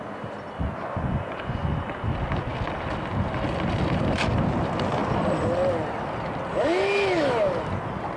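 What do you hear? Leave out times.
A 90mm electric ducted fan on a model jet runs throttled back on landing approach.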